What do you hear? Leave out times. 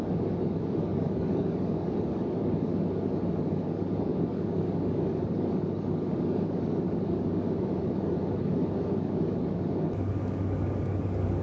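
Steady cabin noise of a Bombardier CRJ-900 airliner in flight, heard inside the cabin: the drone of its rear-mounted General Electric CF34 turbofans and the rush of air over the fuselage, with a low hum beneath.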